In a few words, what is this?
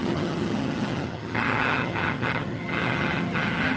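truck engine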